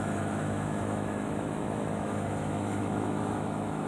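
Yamaha Vixion's 150 cc single-cylinder engine running at a steady speed while cruising, with a steady drone and the rush of wind and road noise.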